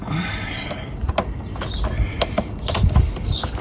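Scattered small clicks and light scraping as the red spring-loaded clamp of a jump-starter is worked into a tight space onto a motorcycle battery terminal. The sharpest clicks come about three seconds in.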